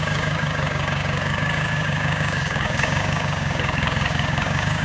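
ARO off-road 4x4's engine idling steadily at low revs while the vehicle crawls down a steep bank, with a thin steady whine above the engine note.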